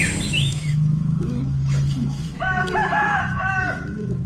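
A rooster crowing once near the middle, a call of several rising and falling notes, over a low steady hum.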